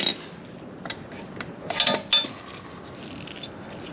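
Metal hand tools clinking as a ratchet with socket extensions turns an oil filter wrench on a motorcycle's spin-on oil filter: several sharp, irregular clicks and clinks in the first half, one or two with a brief metallic ring, then only a faint steady background.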